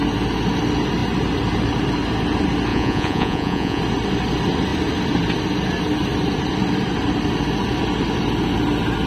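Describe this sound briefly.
Diesel engines of a Sonalika DI 740 III tractor and a JCB 3DX backhoe loader running steadily together while the loader fills the tractor's trolley with soil.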